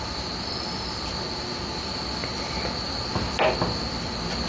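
Steady high-pitched trill of crickets, with one sharp wooden clack from the popsicle-stick and clothespin toy gun about three and a half seconds in.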